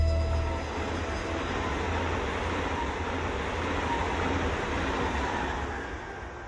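Electric passenger train passing at speed: a steady rushing rumble of wheels on rails that fades away over the last couple of seconds.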